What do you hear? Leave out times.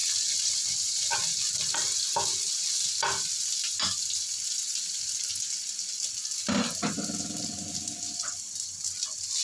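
Aromatics and ground spice paste sizzling in oil in a nonstick wok while a metal spatula stirs them, scraping and knocking against the pan many times. This is the sauté stage, frying the paste until fragrant.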